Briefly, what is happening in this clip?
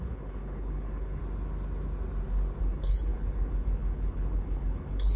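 D-LET KF-25GW/HB split air conditioner's indoor unit running with a low steady hum.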